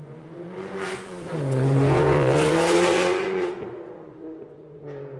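Honda Civic Type R's turbocharged 2.0-litre four-cylinder, breathing through an ARK Performance DT-S cat-back exhaust with a catless downpipe, accelerating hard in a drive-by. The exhaust note climbs in pitch and grows loud at the middle, then fades, with a brief second rise near the end.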